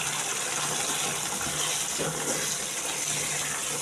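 A steady hiss with a faint low hum, with faint sounds of a wooden spoon stirring thick stew in a metal pot.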